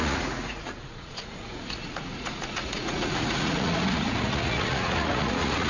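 Stick-welding arc crackling and hissing as weld metal is built up on a worn splined motorcycle shaft, with a cluster of sharp ticks in the middle and a steadier, louder hiss in the second half.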